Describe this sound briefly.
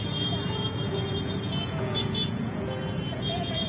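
Street traffic in a jam: car and motorbike engines running close by, with sustained horn tones and people's voices in the background.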